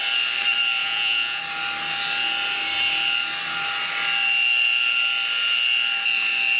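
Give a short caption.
High-speed variable-speed rotary buffer running steadily, its foam pad polishing swirl mark remover into car paint; the motor gives a constant whine.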